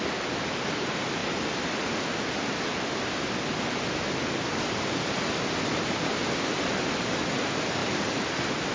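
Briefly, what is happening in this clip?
Ocean surf on a sandy beach: a continuous rush of breaking and washing waves, swelling gently in loudness now and then.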